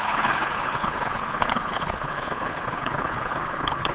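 Steady road and wind noise of a car at highway speed, picked up by a dashcam inside the cabin, with a few faint clicks.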